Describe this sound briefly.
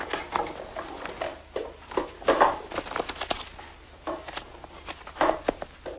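A thick hardback book being handled and its pages flipped and riffled: irregular paper rustles with sharp clicks and knocks.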